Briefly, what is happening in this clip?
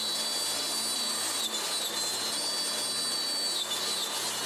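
AXYZ Woodworker CNC router's spindle running and cutting a wood sheet.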